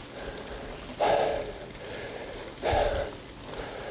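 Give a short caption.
A cyclist's heavy breathing while pedalling up a steep climb.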